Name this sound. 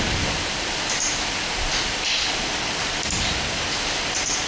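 computer mouse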